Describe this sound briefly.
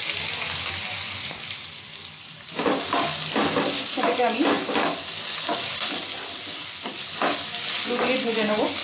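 Sliced onions sizzling in hot ghee in a nonstick kadai, a steady hiss, with a wooden spatula stirring and scraping through them.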